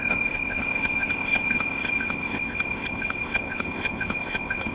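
NOAA 18 weather satellite's APT downlink demodulated by an SDR receiver in narrow FM: a steady high tone with an even, clock-like ticking at about four ticks a second, the image line sync pulses of the satellite's weather-picture signal.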